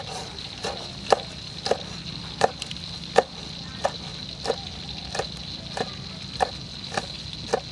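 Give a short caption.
Steel cleaver chopping red chilies on a wooden chopping block.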